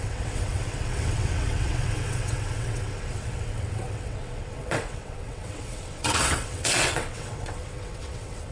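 Tools being handled on a workbench: a sharp click about five seconds in, then two short, loud clattering noises about a second and a half later, as the tweezers and soldering iron are put down and the multimeter probes picked up. A low steady hum sits underneath.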